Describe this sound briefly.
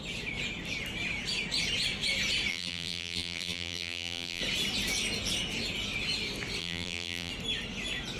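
Many birds chirping at once: a continuous chatter of short, high chirps overlapping one another.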